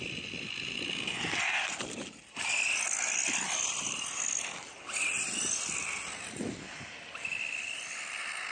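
BEZGAR HM163 1:16 electric RC truck driving on asphalt: its motor whines, rising and falling in pitch with the throttle, over the rush of its tyres.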